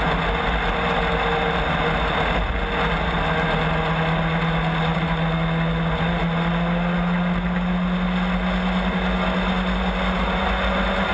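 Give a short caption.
Onboard sound of a Legends race car's engine running at steady part throttle behind the pace car under caution, over wind and road noise.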